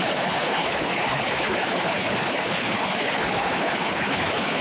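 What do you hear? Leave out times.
Steady rush of a flowing river's water.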